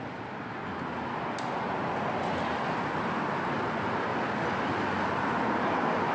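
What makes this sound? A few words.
road traffic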